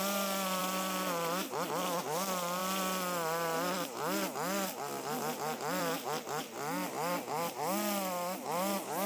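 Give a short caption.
Husqvarna 542RBS backpack brush cutter's 42 cc two-stroke engine running hard, its pitch rising and falling continuously as the 2.4 mm square nylon line cuts through tall, overgrown grass.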